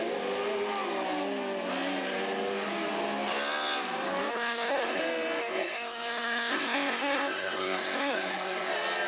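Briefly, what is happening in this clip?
Several dirt-track race car engines running hard around the oval, their pitch rising and falling over one another as the cars accelerate down the straights and back off for the turns. The sound is loud and unbroken throughout.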